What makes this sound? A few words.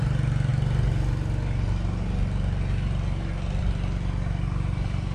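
motor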